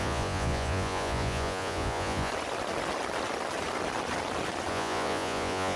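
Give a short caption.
Heavy rain pouring steadily onto grass, garden beds and leaves: a dense, even hiss, with a few brief low rumbles.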